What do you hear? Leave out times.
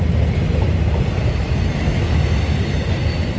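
Double-stack intermodal well cars of a long freight train rolling past, a steady loud rumble of steel wheels on rail, with a few brief faint high wheel squeals now and then.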